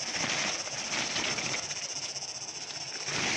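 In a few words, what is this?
leaves rustling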